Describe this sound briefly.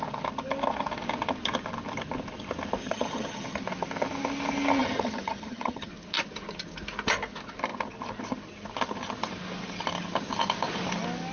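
Small metal parts and hand tools clinking and tapping during workshop work.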